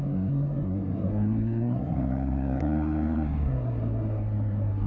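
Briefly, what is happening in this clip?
Yamaha T-Max maxi-scooter's parallel-twin engine pulling away from a standstill.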